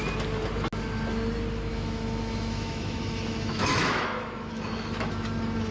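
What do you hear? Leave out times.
John Deere 1010G forwarder's diesel engine running steadily with a constant hydraulic whine as the crane works.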